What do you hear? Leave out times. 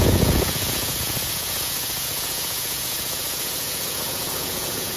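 Homemade compressed-air engine run on air through a hand valve: a loud, steady rush of exhausting air with rapid pulsing.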